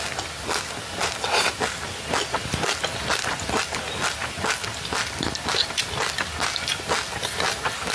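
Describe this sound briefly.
Crunching and chewing of frozen passionfruit ice coated in sesame seeds.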